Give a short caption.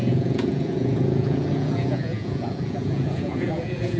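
People talking among themselves over a continuous low mechanical rumble.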